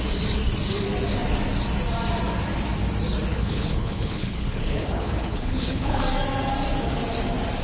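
A duster rubbed back and forth across a chalkboard, wiping off chalk writing in quick, even, hissing strokes.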